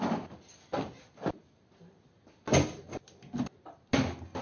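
A string of knocks, clicks and clatters from household objects being handled and set down, in several short bursts, the loudest about three seconds in and near the end.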